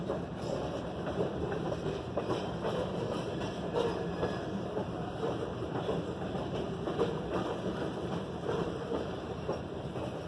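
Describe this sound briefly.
Rochester & Southern freight train of covered hopper cars rolling steadily past a grade crossing, steel wheels running on the rails, heard from inside a car.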